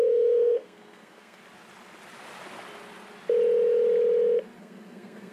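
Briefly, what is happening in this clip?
Telephone call tones.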